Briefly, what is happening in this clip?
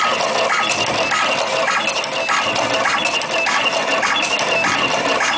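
YH BNX2 automatic wire stripping, cutting and twisting machine running steadily.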